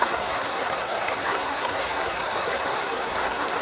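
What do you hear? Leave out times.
Water gurgling and splashing steadily, like a small stream.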